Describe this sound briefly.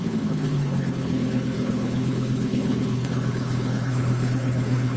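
Volvo 2000 V70R 2.3-litre turbocharged inline five-cylinder engine idling loud through an open downpipe, blipped by hand at the throttle.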